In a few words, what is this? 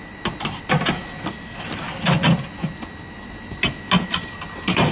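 oven door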